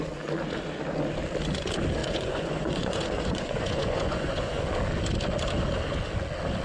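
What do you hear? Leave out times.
Mountain bike rolling over a rocky dirt singletrack: steady tyre noise on dirt and rock, with frequent short knocks and rattles as the bike goes over the bumps.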